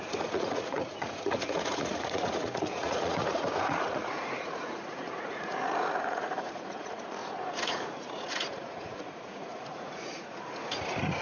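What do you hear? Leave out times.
Seabird colony of Atlantic puffins and razorbills calling, low rough calls rising and falling over a noisy background.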